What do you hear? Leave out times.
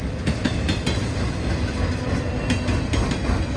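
Double-stack intermodal container train rolling past: a steady low rumble of the well cars with repeated clacks of wheels over rail joints.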